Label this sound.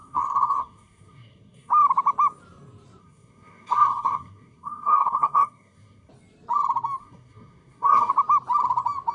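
zebra dove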